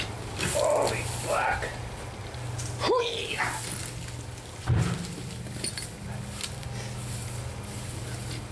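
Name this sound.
refrigerator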